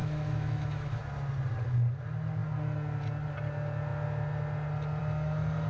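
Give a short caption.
Honda Civic Type R's turbocharged four-cylinder engine heard from inside the cabin, driven hard on track.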